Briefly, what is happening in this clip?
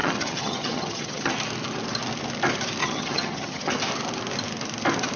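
EntrePack HT-641 flow-wrapping machine running as it wraps items in clear plastic film: a steady rattling, crackling machine noise over a low hum.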